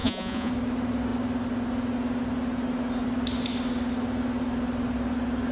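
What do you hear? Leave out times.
Steady mechanical hum at one low pitch.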